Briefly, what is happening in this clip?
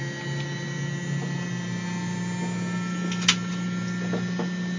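Schweizer 300CBi helicopter cockpit electrics humming with the piston engine not yet started.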